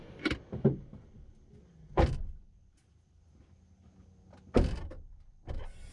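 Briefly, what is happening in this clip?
C8 Corvette's V8 engine idling steadily.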